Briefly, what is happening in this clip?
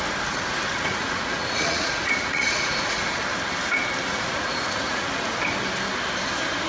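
Dishwasher-tablet flow-wrapping line running: a steady mechanical clatter and whir, with a few sharp, briefly ringing clinks scattered through it.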